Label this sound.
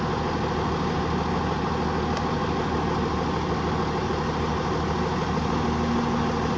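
diesel engine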